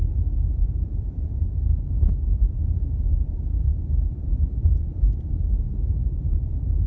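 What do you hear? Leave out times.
Car cabin noise while driving: a steady, loud low rumble of road and engine.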